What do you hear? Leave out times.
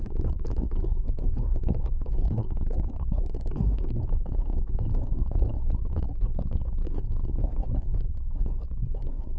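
A car driving over a cobblestone street, heard from inside the cabin: a loud, rough rumble of tyres on the stone setts, mixed with engine noise.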